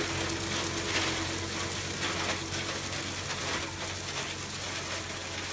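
A tractor engine running steadily while a tractor-mounted hydraulic branch sweeper spins its tine head along the ground. The tines rattle and clatter through pruned branches as they rake them into a row.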